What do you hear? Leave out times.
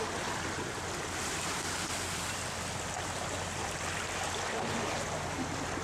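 Sea water washing steadily against the boulders of a rock jetty, with a few louder surges.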